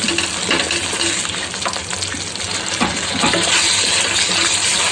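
Thick masala paste sizzling in oil in a kadhai while a slotted spatula stirs it, scraping against the pan with scattered clicks. The spice paste is frying on low heat until it is cooked through.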